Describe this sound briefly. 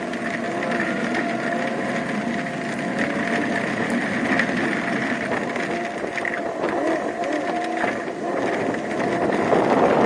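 Pickup truck driving slowly on a dirt road, heard from its bed.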